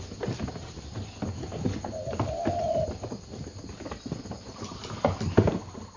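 Irregular knocks and scuffs from birds moving about inside closed styrofoam shipping boxes, with one steady pitched call of about a second, about one and a half seconds in.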